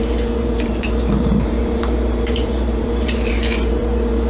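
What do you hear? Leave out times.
Metal spoon scooping sugar from a glass mason jar: scattered light clinks and scrapes of metal on glass, about a dozen in all, over a steady low hum.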